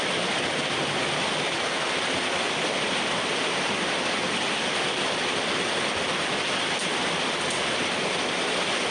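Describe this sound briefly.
Backed-up floodwater rushing steadily through a culvert pipe as a beaver dam blocking it is cleared, heard from inside the pipe.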